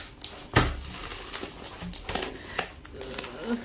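Courier package wrapping crinkling and crackling as it is pulled at by hand to tear it open without scissors. There are two sharp crackles in the first second, the second with a dull thud.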